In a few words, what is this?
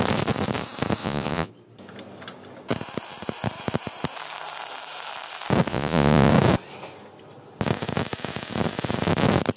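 arc welder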